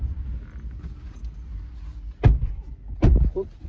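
Tesla Model 3 doors shutting, heard from inside the cabin: two loud thuds, the first about two and a half seconds in and the second under a second later.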